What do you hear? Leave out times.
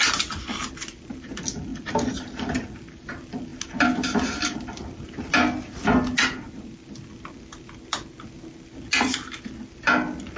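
Hands working on thermostat wiring and its plastic parts at the wall: irregular clicks, taps and rustles.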